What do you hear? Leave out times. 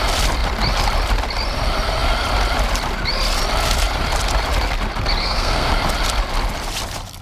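Small 4WD electric RC truck driving fast over wooden deck boards, heard from a camera riding on it. The motor's whine rises and falls again and again with bursts of throttle, over a steady rumble and rattle from the wheels and chassis on the boards, with a few brief let-offs.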